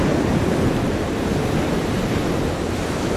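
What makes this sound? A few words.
sea waves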